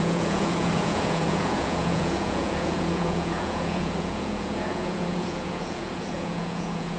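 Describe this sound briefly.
České dráhy regional multiple-unit train pulling into a station platform.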